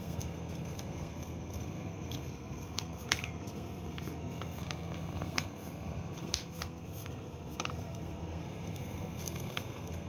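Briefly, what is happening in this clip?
Scissors snipping paper, with irregular snips and paper rustles, over a steady low hum.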